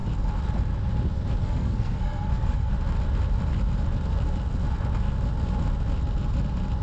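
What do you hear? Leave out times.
Steady wind rumble on the microphone and road noise from a bicycle being ridden, with a faint constant whine over it.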